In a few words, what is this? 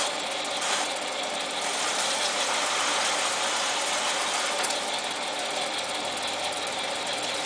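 lathe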